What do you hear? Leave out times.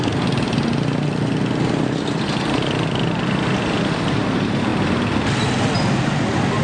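Steady street traffic: vehicle engines running continuously, with no single vehicle standing out.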